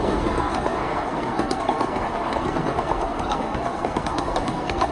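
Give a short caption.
Steel wheels of a 1-inch-scale riding train rolling along the track, heard from one of its cars: a steady rolling noise with many small clicks and rattles.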